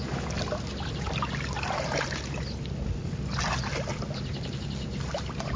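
Water trickling and sloshing, with scattered short scrapes and clicks; a brief louder splash-like burst comes about two seconds in and another about three and a half seconds in.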